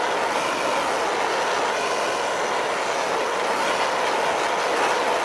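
Handheld gas blowtorch flame hissing steadily as it heats a brass disc to antique it with heat colours.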